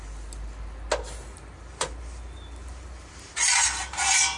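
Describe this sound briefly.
Flat steel kebab skewers being laid across the metal rim of a charcoal grill, clinking and clattering at irregular moments.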